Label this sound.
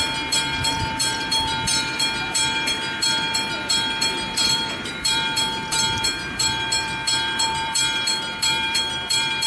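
crossing bell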